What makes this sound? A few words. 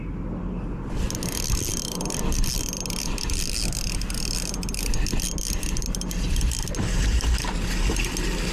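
handling noise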